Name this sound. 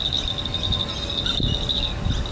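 insect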